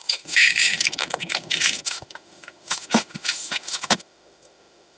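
Rough rustling and crunching handling sounds with a few sharp clicks, stopping about four seconds in.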